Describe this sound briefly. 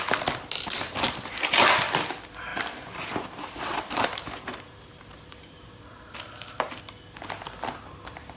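Plastic wrap and cardboard packaging of a parcel being torn open and crumpled by hand: irregular crinkles and rips.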